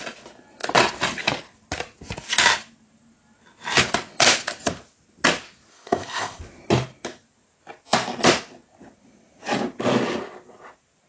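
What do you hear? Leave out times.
Plastic DVD cases being handled, turned over and set down on a wooden tabletop: irregular bursts of clicks, taps and knocks with short silent gaps between them.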